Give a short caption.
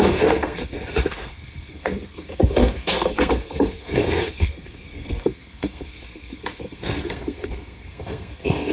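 Irregular clicks, knocks and rustling as hands handle a Sanitaire SL635B upright vacuum.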